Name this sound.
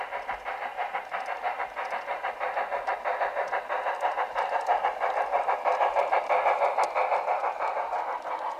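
model train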